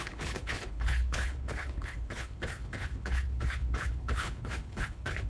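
Paintbrush strokes spreading a thick layer of wet glue over paper, a brushing sound repeating about three times a second.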